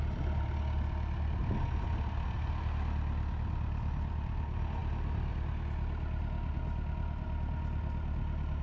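Massey Ferguson 175 tractor's engine running steadily as the tractor drives off along a dirt track.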